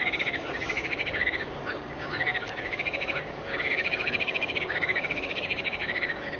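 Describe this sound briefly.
A chorus of frogs calling from a pond.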